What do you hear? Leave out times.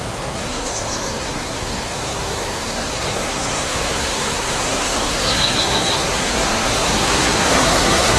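Forest ambience.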